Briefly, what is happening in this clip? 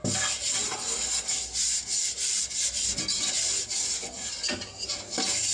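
Fingers rubbing ghee around the inside of a metal cake tin: repeated scratchy rubbing strokes on the metal.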